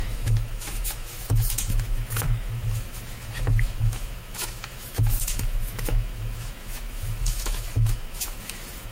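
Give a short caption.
Trading cards being handled by hand: scattered soft clicks and rustles of card stock and plastic sleeves, over a low steady hum.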